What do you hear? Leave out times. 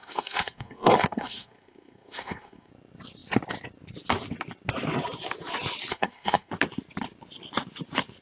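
Baseball trading cards being handled and flipped one after another: a string of sharp card flicks and snaps.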